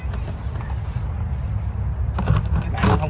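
Steady low outdoor rumble with a few faint clicks, and a man's voice briefly in the last second.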